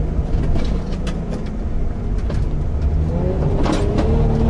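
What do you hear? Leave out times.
Mitsubishi Pajero 4x4 engine running under load while driving over soft sand dunes, heard from inside the cabin as a steady low drone.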